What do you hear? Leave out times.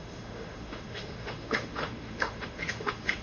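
Close-miked chewing of egg-battered, pan-fried tomato slices (tomato jeon): a steady stream of small, irregular wet clicks and crackles from the mouth, with now and then a sharper click of metal chopsticks against the plate.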